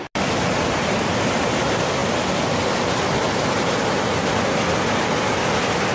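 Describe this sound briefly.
Mountain stream rushing down rapids over rock slabs.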